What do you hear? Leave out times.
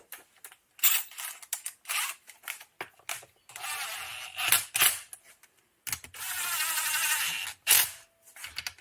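Clicks and clatter of bolts and hand tools being handled.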